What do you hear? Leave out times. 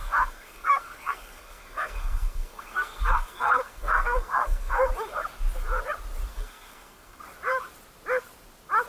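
Several dogs barking excitedly in rapid clusters of short barks, pausing now and then before starting again, with a low rumble underneath at times.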